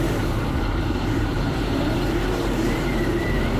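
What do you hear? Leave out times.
Several dirt-track modified race cars running hard in a pack, their V8 engines at high revs.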